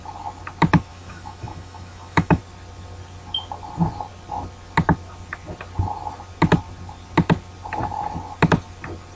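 Computer mouse button clicking, about six sharp clicks a second or two apart, most of them a quick press-and-release double, over a faint steady low hum.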